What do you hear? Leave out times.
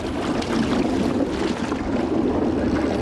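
Boat engine running steadily, with water washing against the hull.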